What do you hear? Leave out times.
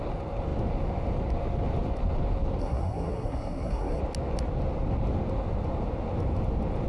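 Wind buffeting the microphone and tyres rolling on asphalt as a 1997 Giant Iguana commuter bike rides along the road. A faint steady hum sinks slowly in pitch as the bike slows, with a few sharp ticks.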